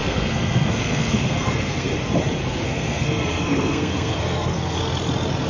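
Steady, dense rumbling roar from a large explosion, with no single sharp bang.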